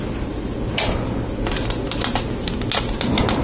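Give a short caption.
Plastic Lego pieces clicking and clattering as they are handled and pressed onto a Lego raft, a scatter of sharp clicks throughout.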